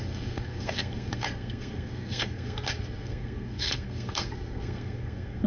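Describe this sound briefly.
Pokémon trading cards being flipped through by hand, each card slid off the front of a small stack and tucked behind it.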